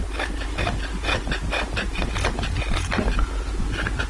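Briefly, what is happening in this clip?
Knife whittling a small piece of fatwood, shaving it into a toggle: a run of short, irregular scraping cuts.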